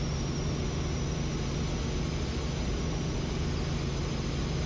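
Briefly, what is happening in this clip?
Helicopter in flight.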